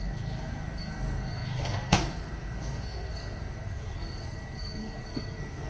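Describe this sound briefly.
Epson inkjet photo printer printing: the print-head carriage runs back and forth over a steady motor hum.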